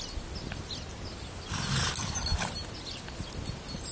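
Thoroughbred mare and foal walking on the soft dirt of a round pen, faint hoof steps, with one louder noisy stretch lasting about a second about two seconds in.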